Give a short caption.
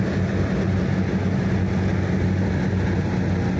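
Combine harvester's diesel engine running steadily as it cuts rice, a low even drone.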